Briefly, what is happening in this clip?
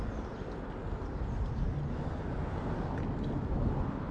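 Steady rush of road traffic heard from a moving bicycle.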